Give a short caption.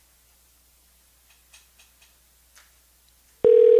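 Telephone ringback tone of an outgoing call placed through Google Voice, ringing unanswered.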